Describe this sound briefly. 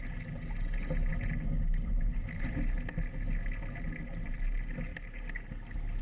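Water rushing and splashing along a sailing dinghy's hull as it sails fast through choppy water, with frequent knocks and slaps of waves against the hull.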